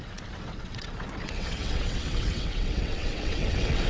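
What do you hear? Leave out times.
Mountain bike riding downhill on a dirt trail: wind on the microphone and a rumble of tyres and rattling bike that grow louder as speed builds.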